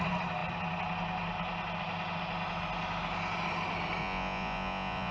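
Sound unit of a radio-controlled scale model tractor truck playing a steady diesel engine running sound.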